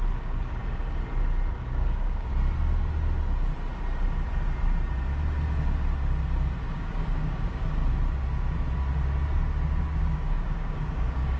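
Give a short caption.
Off-road vehicle's engine running steadily as it drives a dirt trail, with a continuous low rumble.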